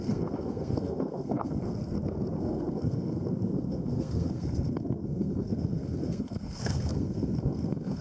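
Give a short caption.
Steady wind buffeting the microphone over water splashing and lapping against a kayak being paddled through choppy water.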